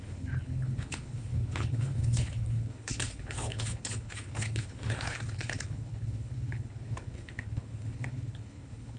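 A run of light clicks and taps from handling a lipstick crayon and its cap, dense at first and turning to small, lighter ticks in the second half, over a steady low hum.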